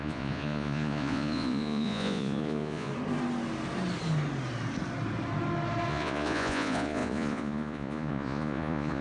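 Race car engines going by at speed, each one's pitch falling as it passes; one loud, close pass comes a little before two thirds of the way through, over a steady low engine hum.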